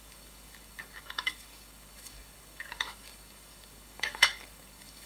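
Plastic Petri dish lids clicking and tapping as they are picked up and set onto the dishes, in three short clusters of clicks, the loudest about four seconds in.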